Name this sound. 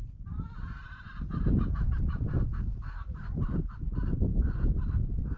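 fowl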